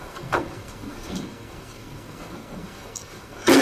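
Meeting-room background hum with a few faint knocks and shuffles as a man walks up to a podium, then a brief loud bump near the end.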